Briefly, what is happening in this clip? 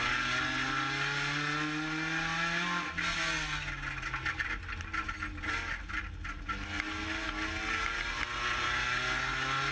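Engine of a 2-litre stock car heard from inside its stripped cockpit, revving up and falling back again and again as the driver accelerates and lifts around the track.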